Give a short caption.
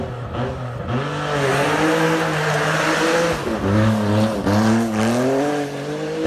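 Toyota MR2 rally car's engine blipping its revs.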